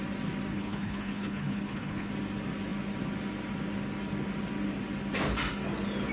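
Steady mechanical hum of room equipment with a low tone, with a brief bump about five seconds in.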